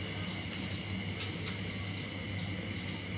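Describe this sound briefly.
Steady trilling chorus of night insects, with a low hum underneath.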